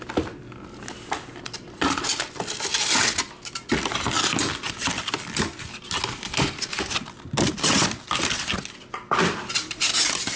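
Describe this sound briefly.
Wrapping on trading-card hobby boxes being torn off and foil card packs pulled out and handled: crinkling and tearing in irregular bursts.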